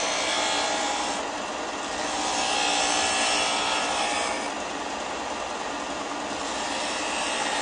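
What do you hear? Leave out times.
A WEN 4 x 36 inch belt and 6 inch disc sander running.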